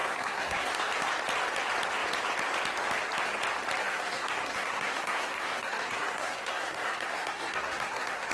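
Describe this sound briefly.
An audience applauding.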